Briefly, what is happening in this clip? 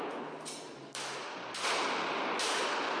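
Handgun shots fired in an indoor shooting range.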